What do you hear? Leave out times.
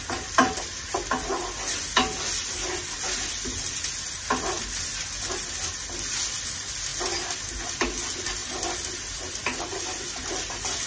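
Chopped onion sizzling in oil in a frying pan, stirred with a wooden spatula that scrapes and knocks against the pan at irregular moments.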